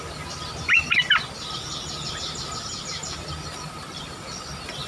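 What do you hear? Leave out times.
A bulbul calling.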